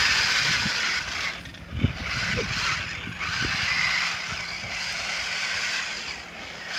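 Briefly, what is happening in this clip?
Toy remote-control monster truck's small electric motor and gearbox whining as it drives, cutting out briefly a few times as the throttle is let off.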